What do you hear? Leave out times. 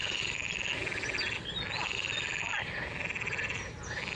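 Water frogs (green frogs of the genus Pelophylax) croaking.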